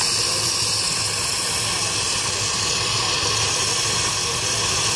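Quarter-scale Case steam traction engine worked hard, its exhaust up the stack a steady, loud rushing hiss, the hard draft that throws the sparks out of the stack.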